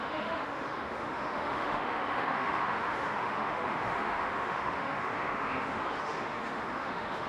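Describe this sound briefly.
Outdoor garden ambience: a steady background hiss with faint birds chirping now and then.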